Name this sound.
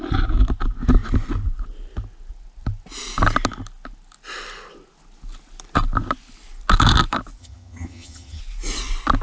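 breathing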